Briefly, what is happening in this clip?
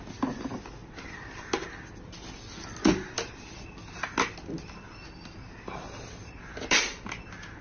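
Plastic handling noises of a Steelbird SBH17 helmet visor being pressed and worked onto its side pivot mount by hand: soft rubbing and fiddling with scattered sharp clicks.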